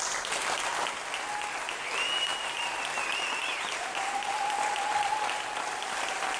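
Audience applauding, breaking out suddenly and holding steady, with a few high whistles over the clapping.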